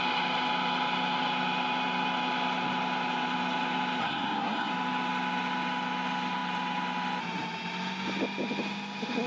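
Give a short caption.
John Deere tractor's engine running at a steady pitch under load as it pulls a wide harrow.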